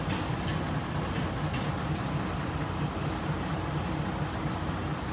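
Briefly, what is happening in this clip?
Philippine National Railways diesel passenger train idling at the platform, a steady low pulsing engine hum.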